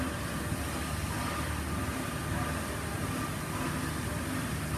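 Victorian Railways R class steam locomotive R761, standing with steam escaping around its cylinders and wheels: a steady hiss over a low rumble.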